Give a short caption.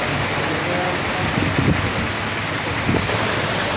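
Steady monsoon rain falling, a dense even hiss of rain on the ground and trees.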